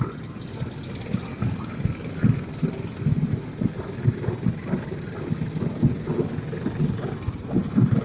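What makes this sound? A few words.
vehicle engines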